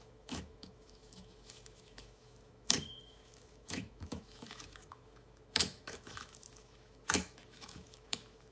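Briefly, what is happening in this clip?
Clear slime with glitter and sequins being pressed and squeezed by hand, giving off irregular sharp clicks and pops from trapped air, some in quick clusters. A faint steady hum runs underneath.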